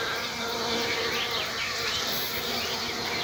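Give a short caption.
Bees buzzing steadily as they work the flowers of blooming kiwi vines for pollen.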